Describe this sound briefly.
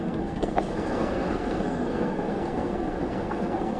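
Haibike electric mountain bike rolling along a dirt forest track: steady rumble of knobby tyres on the ground with rattling from the bike.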